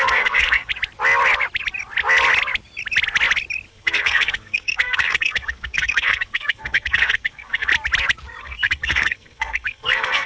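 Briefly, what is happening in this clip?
Quail calling.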